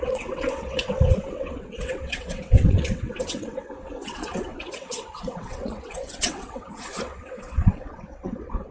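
Close-up eating sounds: wet chewing and lip smacks, with fingers squishing rice and chicken curry, heard as many short irregular clicks and smacks and a few soft thuds over a faint steady hum.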